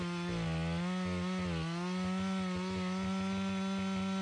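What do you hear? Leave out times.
Husqvarna 555 chainsaw's 60cc two-stroke engine driving a Lewis chainsaw winch.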